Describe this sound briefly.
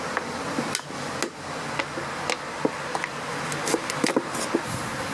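Scissors snipping and cutting through a thin plastic 2-litre pop bottle, with many irregular sharp clicks and crackles from the plastic, over a steady background hum.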